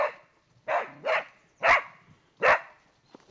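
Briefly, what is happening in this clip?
Young springer spaniel barking steadily at a wild boar, holding it at bay in dense cover.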